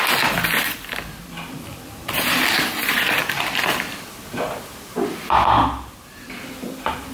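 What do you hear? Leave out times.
Rustling and scraping of packaging and a spoon as flour and protein powder are spooned and scooped into a plastic mixing bowl, in two spells.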